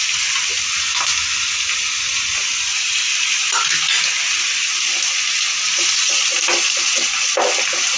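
Chopped onions with ginger-garlic paste sizzling in hot oil in a pan, stirred with a wooden spatula that knocks against the pan a few times, most sharply about three and a half seconds in and near the end.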